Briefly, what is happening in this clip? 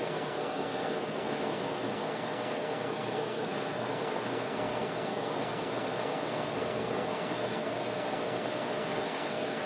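Mazak VTC-250D/50 CNC vertical machining center milling metal.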